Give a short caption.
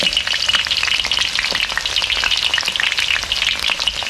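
Tempura-battered vegetables deep-frying in hot oil in a wok: a dense, crackling sizzle.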